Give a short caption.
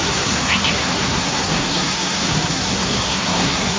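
Wild birds giving short, high chirps here and there, a few in quick clusters, over a steady low background hum.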